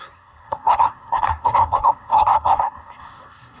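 A coin scratching the coating off a paper scratch-off lottery ticket: a run of short, quick scrapes, starting just under a second in.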